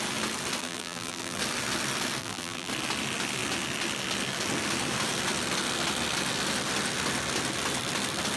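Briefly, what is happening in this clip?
Square-bottom paper bag making machine running.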